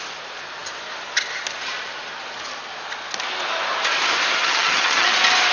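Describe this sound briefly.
Badminton rally in a packed arena.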